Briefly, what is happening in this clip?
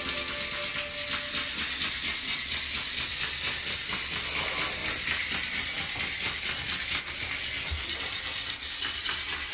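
A steady hiss of background noise.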